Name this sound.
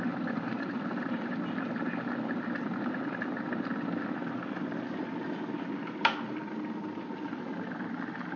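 electric kettle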